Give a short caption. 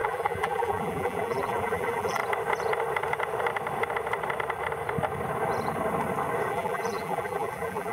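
UH-60 Black Hawk helicopter flying by at a distance: a steady, rapid chop from its four-blade main rotor over the hum of its twin turboshaft engines.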